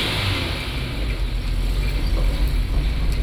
Beigan Township, Matsu Islands - Next to the airport
Next to the airport